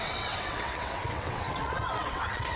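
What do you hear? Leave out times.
Indoor volleyball play in a large, echoing hall: the ball being struck by hands and thudding on the court, repeatedly, amid players' calls and the chatter of many voices.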